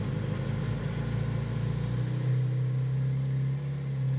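Kawasaki Z900RS's 948 cc inline-four idling just after a cold start on fresh oil, with the oil still working its way round the engine and filter. The idle steadies about two seconds in.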